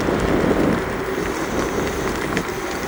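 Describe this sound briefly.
Wind rushing over the microphone and tyres rolling on asphalt as the Bluetran Lightning is ridden at top speed, with a faint steady whine and a few light ticks.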